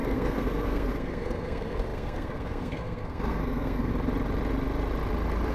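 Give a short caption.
BMW G 310 GS single-cylinder motorcycle engine running steadily while riding, with wind and road noise on the microphone.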